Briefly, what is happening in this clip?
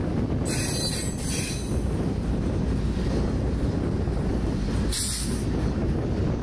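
Freight train cars rolling past with a steady low rumble.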